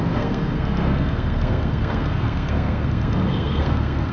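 Steady wind rush and road and engine noise of a motorcycle under way, picked up by a camera on the moving bike.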